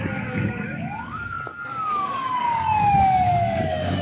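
Police siren wailing through one slow cycle: the pitch falls, rises sharply a little past one second, holds briefly, then falls slowly, over the low running noise of the convoy's vehicles.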